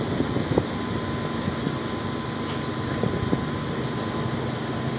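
Passenger boat's engine running steadily under way, a low hum with a thin steady whine above it and a few light knocks.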